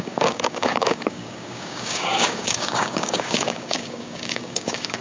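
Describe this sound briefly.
Handling noise: scattered faint clicks and rustles as the camera is moved about, with the model's gas engine not yet running.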